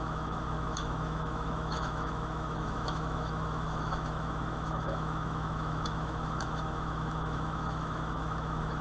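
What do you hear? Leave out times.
Steady low electrical hum with a faint high whine over it, and a few faint clicks from time to time.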